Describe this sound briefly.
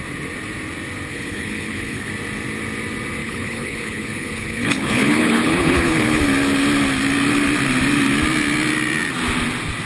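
Supermoto motorcycle engines running on the starting grid, with a few sharp blips of the throttle.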